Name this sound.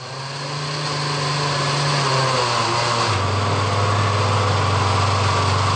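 blender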